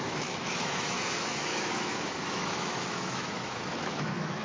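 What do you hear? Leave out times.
A field of dirt-track street stock race cars' engines running together, a steady loud drone whose pitch drifts up and down as the cars roll around the oval.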